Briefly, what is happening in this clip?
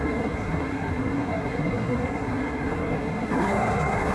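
Shinkansen bullet train running, heard from inside the car: a steady rumble of wheels on rail.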